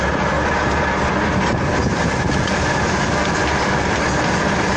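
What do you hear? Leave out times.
Panhard AML-60 armoured car driving, heard from inside the vehicle: its air-cooled flat-four petrol engine runs steadily under load with a constant drivetrain whine and mechanical rattle.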